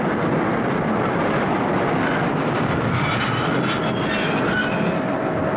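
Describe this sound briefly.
New York City subway train pulling into a station: a loud, steady rumble of wheels on track.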